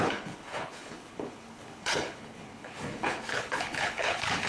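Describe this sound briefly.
A thin iron rod (ferretto) being rolled under the palms on a wooden pastry board to shape fusilli: a run of light clicks and taps as the rod rolls and knocks on the wood.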